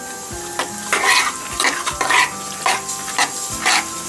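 Steel ladle stirring and scraping mashed raw mango and jaggery against the side and bottom of an aluminium pressure cooker, in repeated strokes about two a second.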